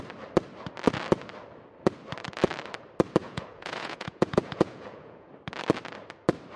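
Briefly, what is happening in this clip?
A 200-shot, 1-inch fireworks cake (Piroff 'Ivanhoe') firing continuously.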